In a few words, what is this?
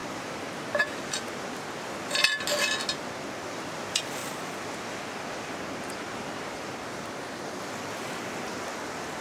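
river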